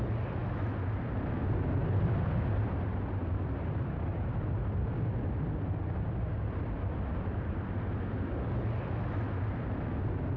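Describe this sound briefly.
Virgin Galactic SpaceShipTwo VSS Unity's hybrid rocket motor firing just after ignition: a steady, even rush of noise with a strong low rumble, starting suddenly and holding level through the burn.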